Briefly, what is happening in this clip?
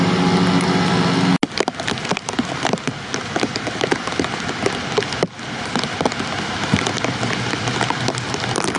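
Rain falling on a hard surface: a dense, continuous spatter of sharp drops.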